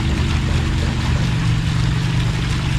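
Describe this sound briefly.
Water from a tiered garden fountain splashing and trickling into a pond, a steady rush.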